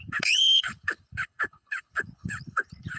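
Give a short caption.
Indian ringneck parakeet calling: a rapid run of short, sharp chirps broken by two loud screeching calls.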